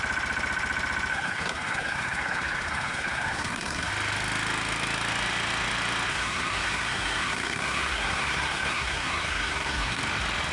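20-horsepower Lifan KP460E engine running with its CVT and spur-gear reverse gearbox, the straight-cut gears giving a steady high whine while in gear. About four seconds in a shift of the reverse lever clunks and the whine stops, leaving the engine running alone.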